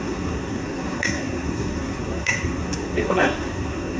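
Two sharp clacks of composite lawn bowls striking other bowls in the head, about a second and a quarter apart, each with a brief ring: a delivered bowl hitting bowls clustered around the jack.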